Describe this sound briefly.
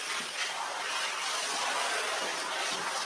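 A long-handled scraper is pushed across a wet rug in several short scraping strokes.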